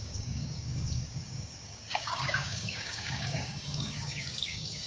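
Water streaming and splashing off the mesh of a bamboo lift net as it is hauled up out of the river, starting about two seconds in, over a low rumble.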